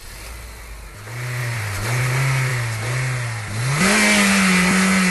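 An engine revving: the revs rise and fall a few times, then climb sharply a little past three and a half seconds in and hold high until the sound cuts off suddenly.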